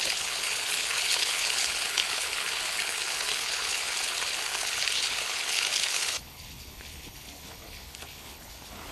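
Sausages and bacon sizzling in a frying pan, with a few sharp clicks as metal tongs turn them. About six seconds in, the sizzle cuts off suddenly, leaving a quieter low rumble.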